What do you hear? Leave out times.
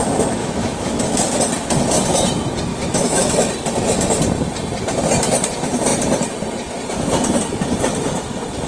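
Moving MEMU electric train heard from its open side, wheels clacking over rail joints in irregular clusters over a steady rolling rumble.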